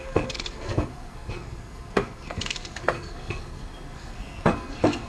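About six sharp metal knocks and clanks, with three short runs of rapid clicking, as the drive-shaft end nut of an E-type Jaguar rear hub is tightened with a torque wrench against a bar jammed in the yoke, drawing the inner bearing race up to the spacer.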